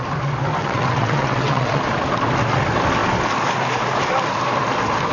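Lake water splashing and rushing against the side of a moving boat, over a steady motor hum and wind on the microphone.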